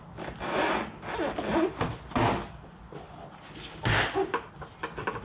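Clips on the air filter housing lid being released by hand, with two sharp snaps about a second and a half apart and softer rattling and handling of the plastic housing between them.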